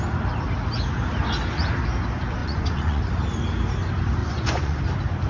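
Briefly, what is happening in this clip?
Outdoor ambience: small birds chirping faintly over a steady low rumble, with a few sharp clicks late on.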